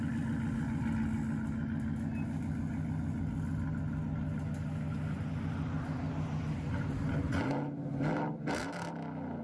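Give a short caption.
Chevrolet Silverado's 6.2-litre V8 running through long-tube headers, high-flow cats and a Borla ATAK cat-back exhaust, heard at the dual tailpipes.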